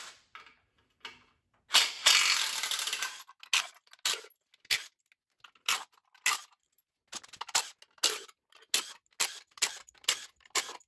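A cordless drill spins out a bolt from the engine's front cover for about a second and a half. A string of short, sharp clicks and clinks follows, about one or two a second, as more bolts are worked loose and handled.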